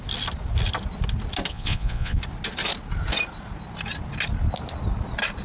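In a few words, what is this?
ratchet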